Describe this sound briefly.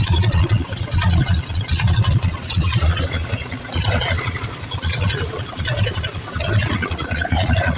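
Hino straight-six diesel engine running on a stand, a low rumble that pulses unevenly.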